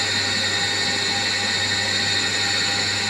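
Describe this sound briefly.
Targa surface grinder running: the balanced grinding wheel makes a light spark-out pass over a hardened steel parallel as the table traverses. It is a steady whine with several high tones over a low hum.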